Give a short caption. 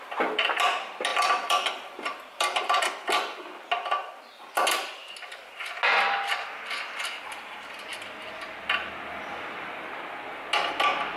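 Hand tools and steel parts clicking and tapping irregularly as a fork link is fitted to a Lambretta scooter's front fork.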